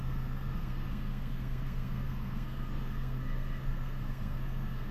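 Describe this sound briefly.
Steady low hum of a walk-in dairy cooler's refrigeration unit, one strong low tone held without change over a faint even hiss.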